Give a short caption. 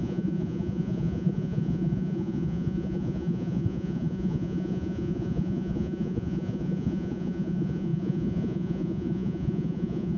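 Inside the cabin of a Boeing 737-800 taxiing: the steady drone of its CFM56 jet engines at taxi power, with a thin steady whine over it.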